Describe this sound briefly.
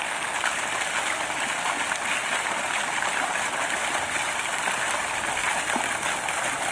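Steady splashing of a garden pond fountain, water jetting up and falling back onto the pond surface.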